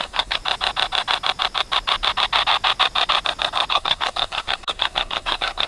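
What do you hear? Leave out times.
Spirit box app on a phone sweeping through radio stations.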